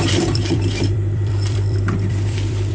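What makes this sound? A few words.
sewing machine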